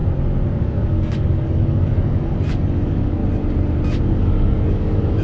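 Citroën Berlingo van's 1.2 PureTech three-cylinder turbo petrol engine running steadily under way, with road and tyre noise inside the cabin. Faint clicks come about every second and a half.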